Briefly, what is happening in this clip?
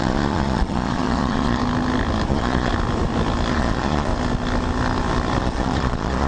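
Quad bike (ATV) engine heard from on board.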